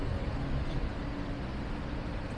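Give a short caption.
City street ambience: road traffic running steadily alongside the sidewalk, with passersby's voices.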